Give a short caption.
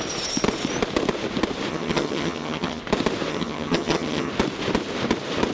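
Brothers Pyrotechnics Godfather firework display kit firing.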